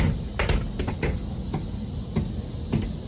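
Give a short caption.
Hands slapping and patting on a glass sliding door.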